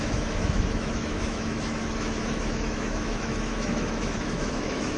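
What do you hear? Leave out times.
Hydraulic cardboard baler and its feed conveyor running: a steady machine hum with a few held tones over a constant rush of noise.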